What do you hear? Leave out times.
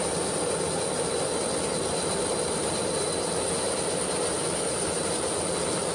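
Steady drone of an aircraft's engines heard from on board: a broad rushing noise with a thin, constant high whine.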